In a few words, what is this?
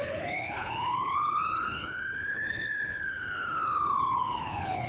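ambulance siren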